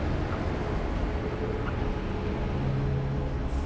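A bus running at a bus stop: a steady engine hum over dense, rumbling street noise.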